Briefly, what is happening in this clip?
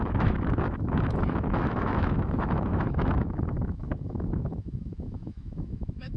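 Strong wind buffeting the microphone in uneven gusts.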